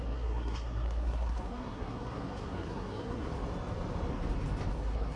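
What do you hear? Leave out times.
Alexander Dennis Enviro 500 double-decker bus heard from the passenger saloon while on the move: its Mercedes-Benz OM936 six-cylinder diesel and Voith automatic gearbox give a steady rumble. A whine rises and falls in pitch several times, and a few short rattles come through.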